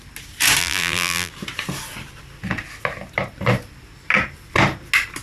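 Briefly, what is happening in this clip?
Hands pulling and working a lump of yeast dough in a plastic mixing bowl.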